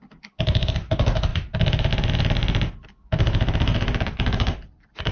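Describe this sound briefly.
Hammer driving a screwdriver against the cap on a seized brake-caliper slide pin, metal on metal: single knocks and long runs of rapid taps to knock the cap off.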